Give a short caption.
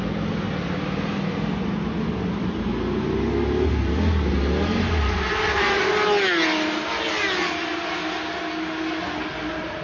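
Sport motorcycle passing at speed along the track.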